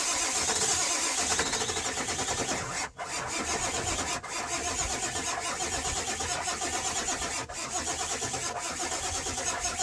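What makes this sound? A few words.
diesel engine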